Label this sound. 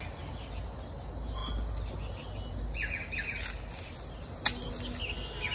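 bird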